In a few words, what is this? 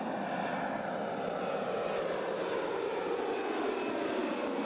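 jet airliner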